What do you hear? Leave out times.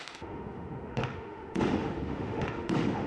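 1.3G firework barrage cakes firing.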